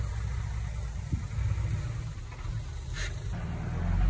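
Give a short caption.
Komatsu D20P mini bulldozer's diesel engine running steadily while pushing soil.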